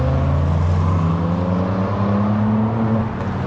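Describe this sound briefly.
Cars driving past on a wet road, with tyre hiss on the wet tarmac. One car's engine note rises steadily as it accelerates.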